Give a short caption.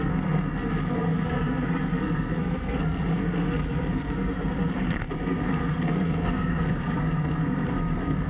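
Steady wind and road noise rushing over an action camera's microphone while cycling into a head wind.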